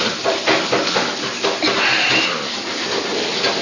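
A blue pocket American Bully puppy playing tug-of-war: scattered scuffs, clicks and rustles as it pulls and shakes a cloth toy and scrabbles on a tiled floor, with a brief faint higher sound about two seconds in.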